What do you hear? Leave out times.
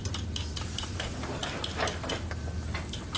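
Vegetable peeler scraping the skin off a potato in quick, uneven strokes: a series of short scratchy ticks.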